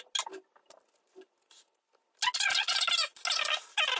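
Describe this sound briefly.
A man's talking played back sped up, high-pitched and garbled, in three short bursts with pauses between.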